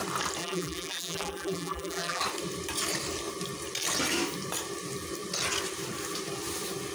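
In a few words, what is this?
spoon stirring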